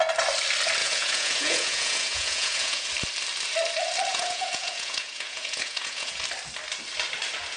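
Sliced onions and peppers hitting hot olive oil in a frying pan: a loud sizzle that starts suddenly about a quarter-second in, full of small spitting pops, easing a little over the following seconds.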